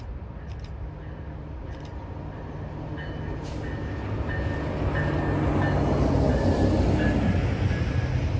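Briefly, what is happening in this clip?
Commuter train of double-deck passenger coaches passing at speed.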